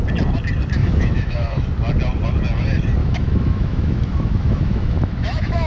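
Wind noise from the airflow of a paraglider in flight, rushing and buffeting steadily over the microphone, with snatches of voices heard through it.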